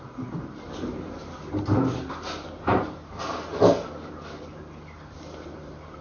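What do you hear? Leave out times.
Scattered light knocks and clatter in a quiet room.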